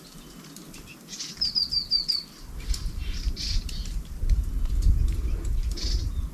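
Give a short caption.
Songbirds calling, with short rapid high trills repeated several times.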